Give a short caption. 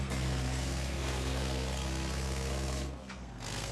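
Diesel tractor engines running hard under a heavy pulling load, a steady deep drone.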